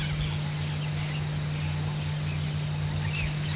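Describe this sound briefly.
Tropical forest ambience: a steady high-pitched insect drone with many short bird chirps scattered through it, over a steady low hum.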